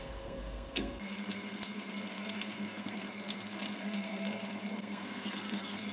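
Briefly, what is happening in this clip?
Thin steel bicycle spokes clicking and rattling against each other and the hub while a wheel is laced by hand.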